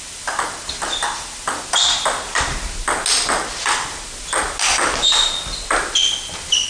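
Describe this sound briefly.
Table tennis rally: the plastic ball clicking off the rubber paddles and bouncing on the table, a quick, irregular run of sharp ticks and short pings.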